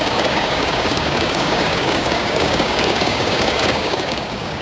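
Large-scale model freight cars rolling along model railway track, a steady dense clatter of many small wheels on the rails, easing slightly near the end.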